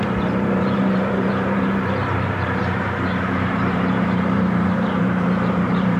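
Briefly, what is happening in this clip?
Outdoor ambience of distant traffic.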